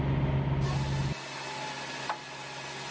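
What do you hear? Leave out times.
Semi truck's diesel engine idling steadily.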